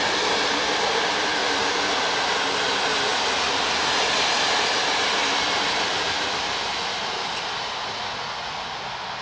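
Passenger coaches of an electric-hauled InterCity train rolling past at speed, wheels running on the rails. The steady noise begins to fade about six seconds in as the train draws away.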